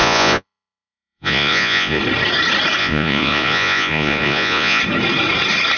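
Heavily distorted, effects-processed audio. A loud harsh noise cuts off suddenly under half a second in, and after a short silence a droning sound follows, with steady high tones over a low rumble that pulses about once a second.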